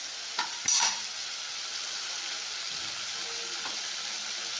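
Ground masala paste sizzling in oil in a kadhai, a steady frying hiss, as it is fried until the oil separates. About a second in, a utensil knocks twice against the pan, the second knock sharp and loud.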